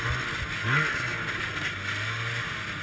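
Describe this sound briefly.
Ski-Doo Summit X two-stroke snowmobile engine running under way, its pitch rising and falling again and again as the throttle is opened and eased off. Short knocks and clatter come through from the bumpy trail.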